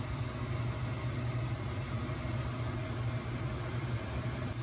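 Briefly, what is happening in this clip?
Pot of brown beans boiling on a glass-top electric stove, heard as a steady low hum under an even hiss.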